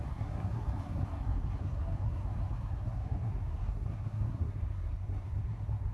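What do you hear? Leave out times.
Supercharged Hemi V8 of a 1979 Ford F-350.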